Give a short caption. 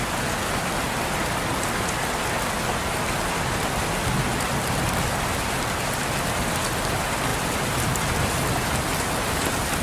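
Steady rain: a continuous, even patter of falling rain, with a couple of sharp single ticks.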